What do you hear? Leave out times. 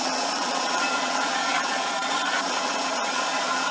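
Lathe running while a turning tool cuts a cast Alumilite resin pen blank: a steady motor hum under a continuous scraping, rubbing noise from the cut.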